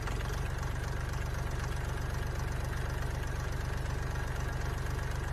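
Tractor engine idling with a steady, even chugging pulse.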